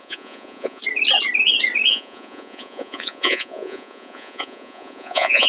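A songbird singing two quick warbling phrases of stepping notes, about a second in and again near the end, over close mouth smacks and chewing clicks of people eating.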